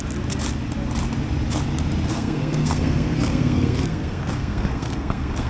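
Footsteps crunching on gravel at a walking pace, about two a second, over a steady low rumble that swells briefly in the middle.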